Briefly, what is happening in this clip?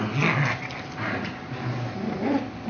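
Cavalier King Charles Spaniels, an adult and a young puppy, vocalizing in rough play over a plush toy.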